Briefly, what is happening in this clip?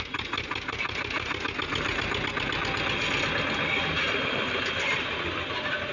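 Eicher 242 tractor's diesel engine chugging with an even beat, speeding up and slowing as it works a front loader.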